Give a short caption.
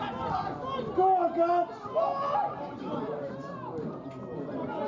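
Several voices shouting and calling over one another during open play, as players and onlookers call across a football pitch.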